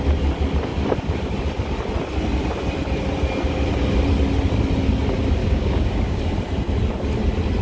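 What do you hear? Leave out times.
Interior noise of a moving Scania N230UB single-decker bus, heard from the passenger saloon: a deep, steady drone from its diesel engine and drivetrain, rising and easing with the road.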